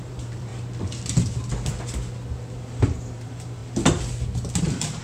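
A dog's paws and claws scrabbling and tapping on a hardwood floor as it chases a laser dot, with a few sharp knocks among them. A steady low hum runs underneath.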